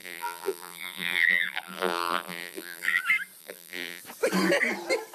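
Coughing and wheezing from a person choking on a mouthful of ground cinnamon. High-pitched wavering wheezes come about a second in and again about three seconds in, and a harsh coughing fit follows near the end.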